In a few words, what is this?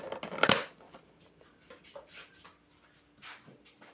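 kitchen clatter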